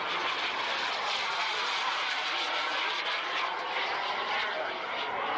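Radio-controlled model jet flying overhead, its engine a loud, steady rushing whine that wavers up and down in pitch.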